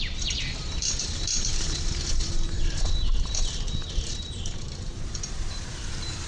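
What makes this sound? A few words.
birds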